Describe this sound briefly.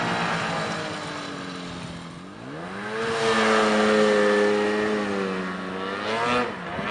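Snowmobile engine revving hard as the sled pulls away and climbs a steep snowy slope, its pitch rising and falling again and again with the throttle.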